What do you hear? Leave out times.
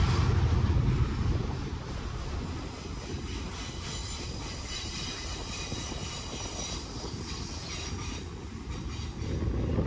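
Freight train cars rolling past on steel rails.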